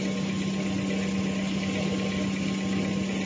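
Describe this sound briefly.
Automatic V-fold facial tissue folding machine running at production speed: a steady mechanical din with a constant low hum.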